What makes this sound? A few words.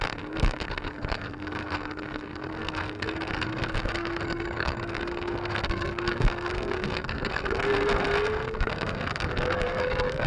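vehicle motor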